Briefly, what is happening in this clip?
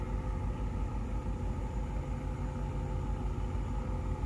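A boat's engine running steadily: a deep, even rumble with a constant hum above it.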